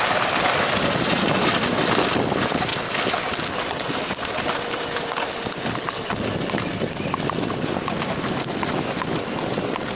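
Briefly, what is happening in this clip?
Horse's hooves clip-clopping at a walk.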